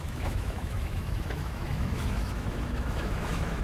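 Wind rumbling on the microphone over a boat engine's low hum, with water splashing at the hull as a hooked mahi-mahi thrashes at the surface beside the boat.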